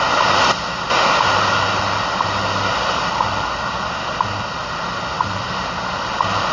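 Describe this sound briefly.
Portable shortwave receiver tuned to the WWV time-signal station on 15 MHz.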